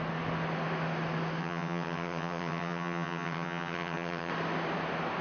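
Steady wind noise with a constant low machinery hum from the cruise ship's deck equipment, running evenly with no breaks.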